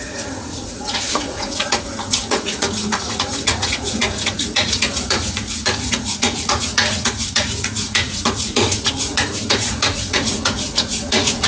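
Wet maize-flour dough being patted flat between the palms by hand to shape a makki roti: a steady run of short slaps, about three a second, starting about a second in.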